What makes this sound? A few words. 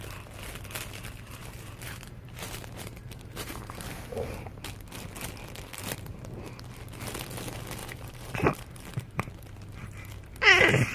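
cloth book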